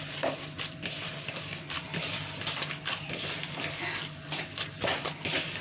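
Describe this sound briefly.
Mashed potato dough being kneaded by hand in a plastic bowl as cornflour is worked in.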